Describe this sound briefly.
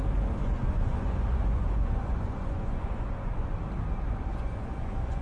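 Steady low rumble of city street traffic, with no distinct single event standing out.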